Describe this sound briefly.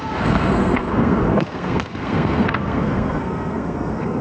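Aerial fireworks display: about fifteen sharp bangs of shells bursting in quick succession over continuous crackling.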